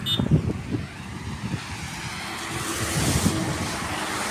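Road traffic on a wet highway: a vehicle goes by with tyre hiss that swells about two and a half seconds in, over a faint engine hum.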